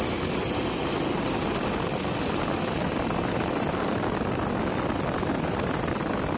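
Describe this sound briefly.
Motorcycle engine running under way.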